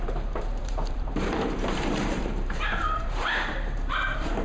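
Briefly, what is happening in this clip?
Cavalier King Charles Spaniel puppies yipping.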